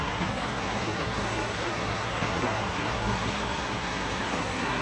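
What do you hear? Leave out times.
Road traffic on a city street: a steady hum of passing cars. One vehicle passes close.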